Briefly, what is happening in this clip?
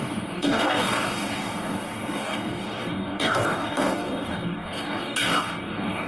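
A metal spatula scraping and knocking against a black wok-style frying pan as chicken pieces in a thick blended spice paste are stirred, in about six irregular strokes. A low steady sizzle of the chicken frying runs underneath.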